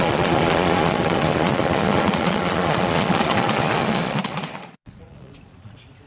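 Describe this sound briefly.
A narrow-gauge diesel railcar approaching and running past.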